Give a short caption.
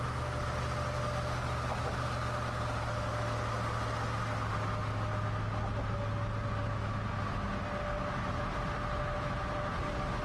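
Steady road noise inside a moving car.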